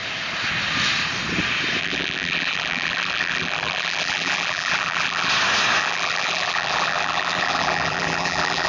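Boeing 777-300ER's GE90 jet engines during the landing rollout: a continuous roar that grows louder about four seconds in, with a thin high whine coming in near the end.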